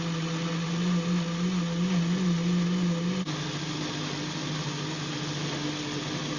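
Small personal blender motor running steadily, blending an oily hair-mask mix of olive oil, avocado and mayonnaise. Its hum steps down slightly in pitch and loudness about three seconds in.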